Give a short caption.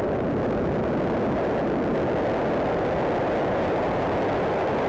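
Ford Mustang at full throttle down a drag strip, heard from inside the car: a steady, very loud rush of engine noise.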